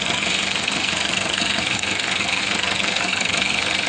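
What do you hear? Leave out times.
Toyota Prado 120's 3.0-litre four-cylinder turbo diesel idling steadily, heard close over the open engine bay.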